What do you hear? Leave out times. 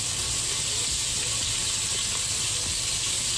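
Beef slices and enoki mushrooms sizzling as they go into a hot frying pan.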